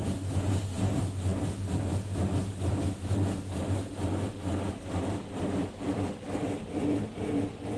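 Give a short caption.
High-pressure water jets of a touchless car-wash gantry spraying the car, heard from inside the cabin.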